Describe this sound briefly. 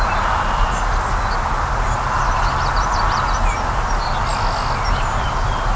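Steady outdoor background: a constant rushing hiss with a low rumble under it, and faint, scattered songbird calls.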